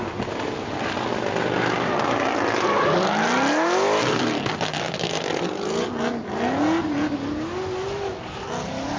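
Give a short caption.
Naturally aspirated LS7 440 V8 (Mast Motorsport) of a Nissan S13 pick-up drift car revving hard in repeated rising and falling bursts while drifting, with tyres squealing and crackles from its backfire/crackle ECU map.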